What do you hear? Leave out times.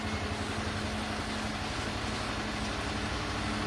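LG WT7300CW top-load washer's direct-drive motor spinning the tub during the test cycle's spin test: a steady mechanical whir and hum.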